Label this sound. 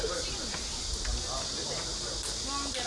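voices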